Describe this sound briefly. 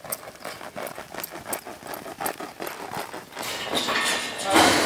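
Hoofbeats of a young sorrel mare on soft arena dirt, a run of dull strikes that grows steadily louder as the horse comes closer.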